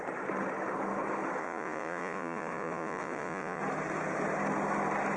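Jet ski running at speed across the water: a steady engine drone mixed with the hiss of spray, slowly growing louder.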